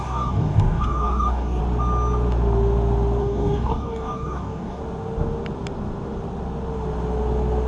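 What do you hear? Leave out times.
New Holland L230 skid steer's diesel engine running steadily, with its reverse alarm beeping in several runs as the machine backs up. A few sharp knocks come through along the way.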